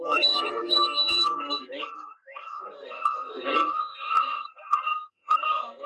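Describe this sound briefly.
A man's voice asking a question over a choppy remote audio link, garbled and unintelligible.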